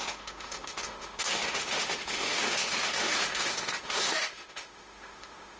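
Plastic wrapping crinkling and rustling in quick irregular bursts as a microphone is unwrapped by hand, ending in one loud rustle about four seconds in.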